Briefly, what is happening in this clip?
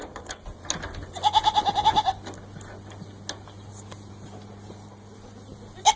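Goats bleating.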